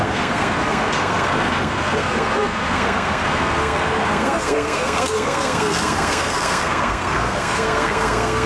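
Loud, steady noise of a large burning hay store and the fire-fighting vehicles' engines running, with people's voices calling out over it.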